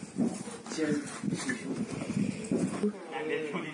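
Indistinct voices talking quietly, with a few light knocks.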